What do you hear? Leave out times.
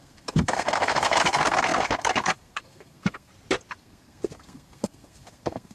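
Hand broom sweeping a floor: long runs of fast scratchy strokes, broken by pauses.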